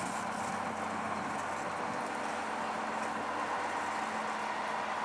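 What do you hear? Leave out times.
Diesel shunting locomotive M231's engine running as it moves slowly toward and alongside the listener, growing steadily louder as it draws near.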